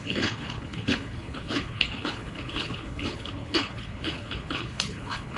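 A person chewing a mouthful of chip topped with burrito-bowl rice, with faint, irregular crunches about two or three times a second.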